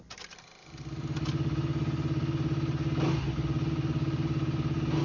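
Some clattering, then about a second in a motocross dirt bike engine comes in loud and runs steadily.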